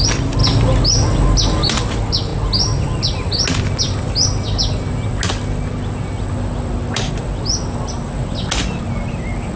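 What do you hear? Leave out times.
A high-carbon steel bolo machete chopping through weeds and brush.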